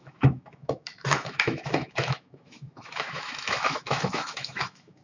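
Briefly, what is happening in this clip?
Hockey card packs being torn open and their wrappers crinkled and rustled, with the cards handled.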